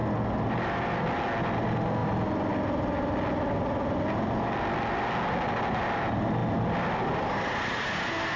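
Mazda 20B three-rotor rotary engine of a drag car, heard from inside the cabin, running while the car stands still, its pitch slowly rising and falling as the throttle is worked. About seven and a half seconds in, a broad hiss joins it.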